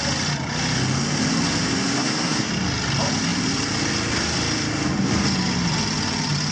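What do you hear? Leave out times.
V8 engines of demolition-derby pickup trucks running hard and being revved, their pitch rising and falling over and over.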